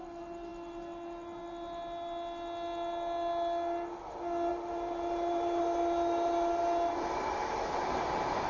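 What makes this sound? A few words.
train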